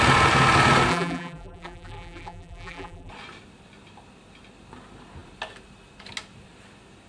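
1972 Elna Supermatic SU 62C sewing machine running at speed, stitching a narrow zigzag, then stopping about a second in. A few faint clicks follow.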